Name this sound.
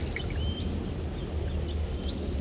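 duckling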